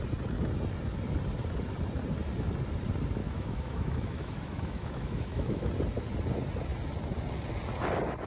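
Gullfoss waterfall roaring in a steady, dense rush of falling and churning water, with wind buffeting the microphone. A few brief louder gusts come near the end.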